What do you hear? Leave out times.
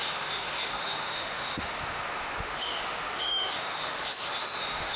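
Woodland ambience through a trail camera's microphone.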